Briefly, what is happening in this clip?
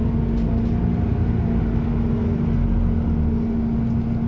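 Scania articulated city bus heard from inside while driving, its engine and drivetrain droning steadily.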